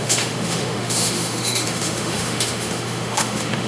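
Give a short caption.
Crumbled chow mein noodles sprinkled by hand into a baking dish: faint, scattered crackles and patter.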